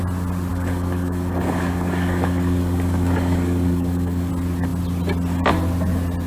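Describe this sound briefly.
Steady low mechanical hum throughout.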